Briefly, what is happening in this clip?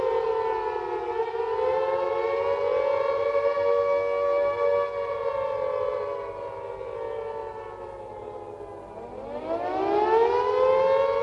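British WW2 electric air raid siren wailing in a chord of two close notes, its pitch rising and falling in slow cycles: the fluctuating alert signal that warned of a raid.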